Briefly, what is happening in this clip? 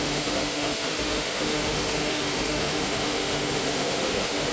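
Sustained automatic fire from the firing line, with vehicle-mounted rotary miniguns running as one continuous buzz at an even level.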